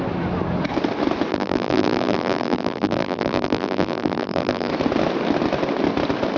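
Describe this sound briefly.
Fireworks going off: a dense, continuous crackling and popping.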